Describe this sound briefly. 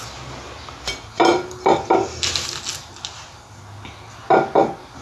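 A scattering of sharp knocks and clinks as a ceramic plate and a plastic sugar shaker are handled on a tabletop while banana spring rolls (turon) are wrapped by hand.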